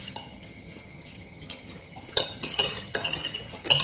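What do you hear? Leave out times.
Metal spoons clinking and scraping on plates as people eat, in irregular knocks.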